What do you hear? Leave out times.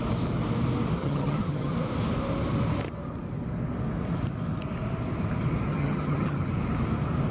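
Medellín Metro electric train running, heard from inside the passenger car: a steady, loud rumble of wheels and running gear on the rails.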